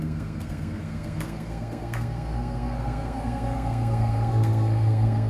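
A London bus's engine running close by, a low steady hum that grows louder about three and a half seconds in, over the wash of street traffic.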